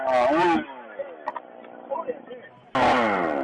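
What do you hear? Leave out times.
Husqvarna 562 XP two-stroke chainsaw run at high revs through a timber block, its pitch repeatedly sagging and recovering as the chain bites into the cut.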